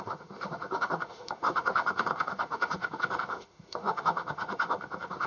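A coin scraping the coating off a paper scratch card in quick, rapid strokes, with a short pause about three and a half seconds in.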